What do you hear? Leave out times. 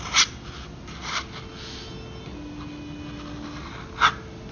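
Fountain pen nib scratching across sketchbook paper in short drawing strokes.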